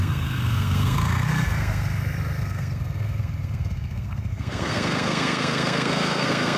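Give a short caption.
Motorcycle engines running and revving.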